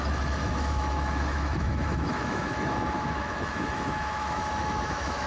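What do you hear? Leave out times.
Komatsu D65PX-17 crawler dozer's diesel engine idling steadily.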